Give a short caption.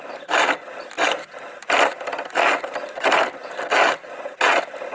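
Gouge cutting a dry ash handle on a pole lathe.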